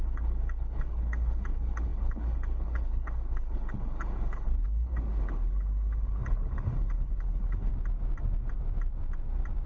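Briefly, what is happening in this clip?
Steady low engine and road rumble heard inside a MINI's cabin as it rolls at low speed, slowing to walking pace.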